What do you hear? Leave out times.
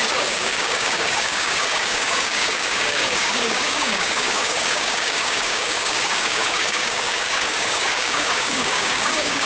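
A thin waterfall, reduced to a trickle by drought, splashing steadily into a rock pool.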